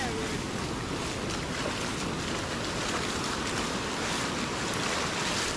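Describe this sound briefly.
Ocean surf breaking and washing through the shallows, a steady rushing roar, with wind buffeting the microphone.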